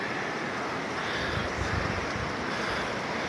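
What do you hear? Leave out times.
Steady rushing of fast river water flowing through a rocky gorge, holding an even level throughout.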